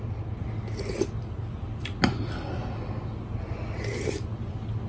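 Short slurps of broth sipped off a spoon, one about a second in and another about four seconds in, with a sharp click in between.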